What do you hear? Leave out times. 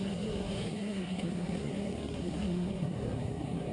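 Go-kart engine running under the driver, its revs repeatedly rising and falling as the kart speeds up and slows.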